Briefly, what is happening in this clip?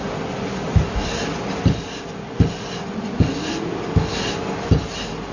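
Wooden rolling pin rolled back and forth over pie-crust dough on a floured countertop.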